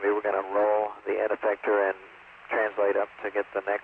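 A man's voice speaking over the Space Shuttle air-to-ground radio link, sounding thin and narrow like a radio transmission.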